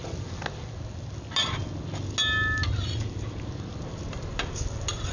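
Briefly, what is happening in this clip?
Roti canai sizzling in oil on a flat griddle, with sharp clicks and scrapes of a steel spatula against the griddle scattered throughout.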